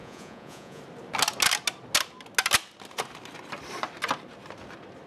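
Plastic takeout food containers being handled and opened: a quick cluster of sharp clicks and snaps about one and a half seconds in, then a few lighter clicks.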